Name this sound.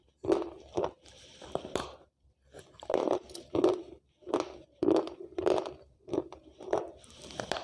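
chewing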